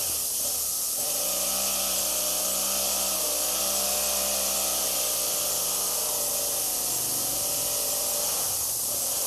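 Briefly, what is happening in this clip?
Wind hiss on the microphone over a BMW F700GS motorcycle's parallel-twin engine running at low speed, its pitch rising and falling with the throttle while splitting lanes in slow traffic.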